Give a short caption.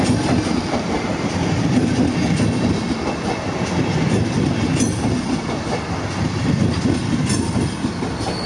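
A passenger train hauled by a class 371/372 electric locomotive passes close by: a steady loud rumble of wheels on rail with irregular clicks as the coaches run over the rail joints, and a few brief high squeals from the wheels.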